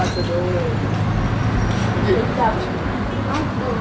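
Soft, intermittent talking over a steady low background hum.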